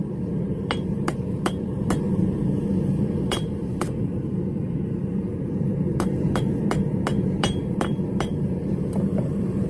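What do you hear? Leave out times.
Hand hammer striking a red-hot steel knife blank on an anvil.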